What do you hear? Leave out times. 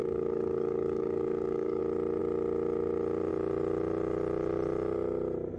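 Triumph Thruxton RS 1200 cc parallel-twin engine through a Weslake exhaust, accelerating up through the gears.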